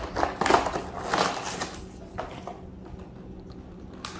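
Crinkling and rustling of a clear plastic toy-car package being handled, in a run of short crackles during the first two seconds, then two single crackles later.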